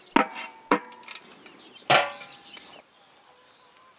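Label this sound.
knocks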